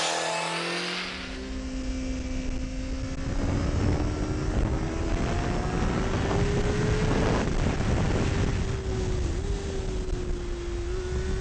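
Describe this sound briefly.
A Honda CBR600RR inline-four sportbike engine at high revs on a racetrack.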